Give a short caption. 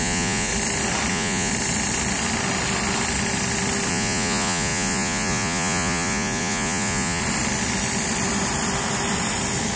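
Airbrush spraying grey surfacer onto a plastic model part: a steady hiss of air, with the steady hum of the air compressor underneath.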